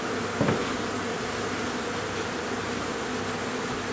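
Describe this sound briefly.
Honeybees buzzing in a steady hum over an opened hive body full of frames.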